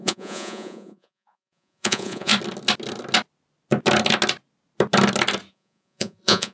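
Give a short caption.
Small magnetic balls clicking together in quick runs of sharp snaps as they are set into place, with stretches of softer rattling between the runs.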